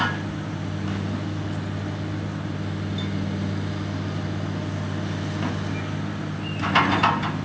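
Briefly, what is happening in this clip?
Caterpillar hydraulic excavator's diesel engine running steadily while its bucket works through demolition debris, with scattered crashes and clanks of metal and rubble.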